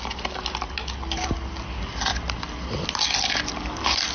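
Golden retriever biting and chewing a head of broccoli: a run of crisp crunches, louder and more frequent from about halfway through.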